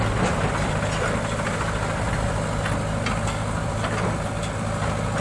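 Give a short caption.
Diesel engines of a JCB 3DX backhoe loader and a Swaraj tractor running steadily, with scattered knocks and clatter as the backhoe bucket digs and dumps soil into the tractor trolley.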